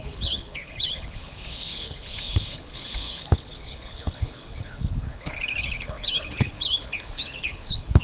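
Birds chirping and singing, in many short, quickly repeated notes that sweep up and down, with a few sharp knocks among them.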